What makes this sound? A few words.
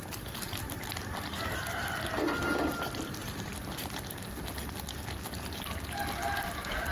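rooster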